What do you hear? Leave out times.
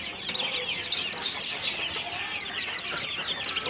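A flock of young Silkie chickens peeping constantly in quick, high-pitched cheeps.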